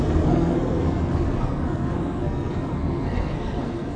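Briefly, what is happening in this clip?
Inside a Honda Accord cruising at about 40 km/h with the engine near 1,000 rpm: a steady low rumble of engine and road noise.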